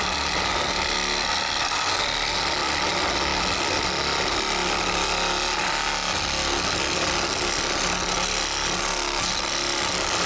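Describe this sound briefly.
KastKing Speed Demon electric fillet knife running, its motor and reciprocating blades buzzing as it cuts into a catfish.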